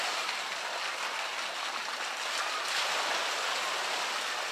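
Polar bear swimming at the surface of a pool, with water splashing and sloshing steadily around its body.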